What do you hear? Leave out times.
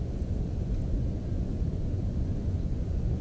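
Savi's warbler reeling.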